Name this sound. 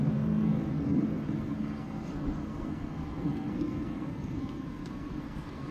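drone hum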